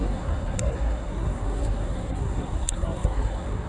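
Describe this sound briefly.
ScotRail Class 380 Desiro electric multiple unit running.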